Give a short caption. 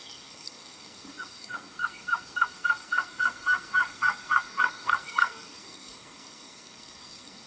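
Male blue-crowned trogon (Trogon curucui) singing.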